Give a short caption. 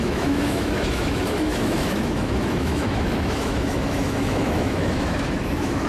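Freight train boxcars rolling past close by: a steady, loud noise of steel wheels running on the rails.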